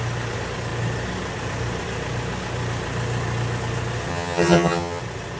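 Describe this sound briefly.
Kioti RX7320 tractor's diesel engine running steadily while its quick-attach three-point hitch is raised into a rotary tiller.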